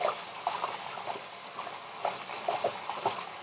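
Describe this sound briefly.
Tap water trickling into a bowl of frozen shrimp being rinsed to wash off the freezing agent: a faint hiss with irregular small plinks and drips.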